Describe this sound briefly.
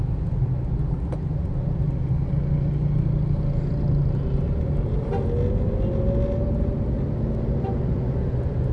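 Steady low rumble of a vehicle driving through city traffic: engine and road noise.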